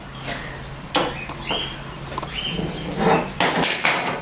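Knocks and clatter of a broom being bitten and tussled with by a Rhodesian Ridgeback puppy: a sharp knock about a second in and two more near the end, with a few short high squeaks in between.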